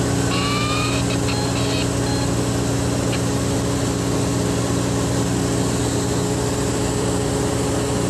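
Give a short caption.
Fire truck's diesel engine running steadily with a constant low hum.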